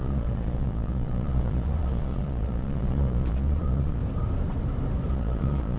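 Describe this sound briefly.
Renault T High 520 truck's 13-litre straight-six diesel running steadily with a deep, even drone.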